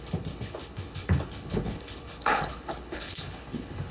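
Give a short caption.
Apple cider vinegar poured from its bottle into a metal tablespoon held over a glass measuring cup.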